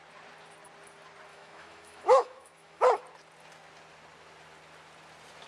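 A dog barking twice in quick succession, over a steady low hum.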